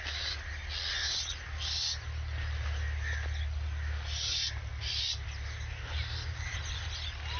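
Birds calling: several short, harsh, hissy calls and soft repeated chirps, then one whistled note that rises and falls near the end, over a steady low rumble.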